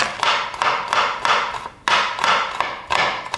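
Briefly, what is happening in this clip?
Kitchen knife chopping on a cutting board.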